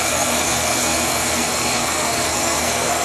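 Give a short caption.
Machine tool running steadily in a machine shop.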